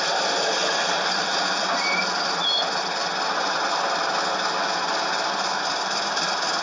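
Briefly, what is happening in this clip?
Model train running on a layout.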